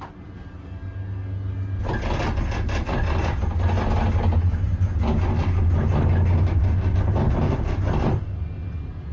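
Cable car cabin rumbling and clattering loudly for about six seconds over a deep hum, typical of the grip running over a tower's roller sheaves; it starts sharply about one and a half seconds in and cuts off suddenly near the end.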